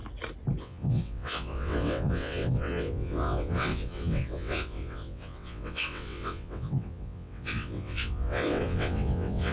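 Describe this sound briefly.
Close-miked eating: a person chewing and smacking mouthfuls of rice and curry eaten by hand.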